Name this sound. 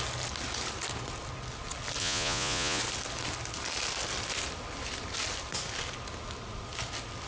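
footsteps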